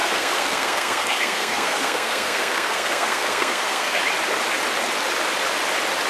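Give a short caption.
Steady rushing of a forest stream.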